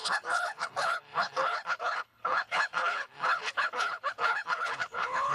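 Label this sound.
goose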